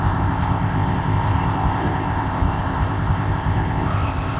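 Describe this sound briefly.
Alstom Citadis Dualis tram-train passing close by.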